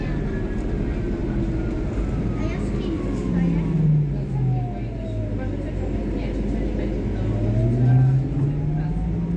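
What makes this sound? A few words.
bus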